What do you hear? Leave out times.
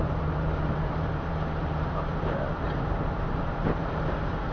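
An open-top roadster driving on a road: a steady low engine drone under tyre and wind noise.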